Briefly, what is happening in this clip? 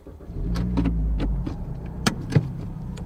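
Car engine heard while driving, a steady low hum whose pitch rises and falls a few times with speed.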